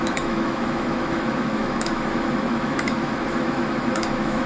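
A handful of short, sharp computer mouse clicks, several in quick pairs or threes, over a faint steady hum.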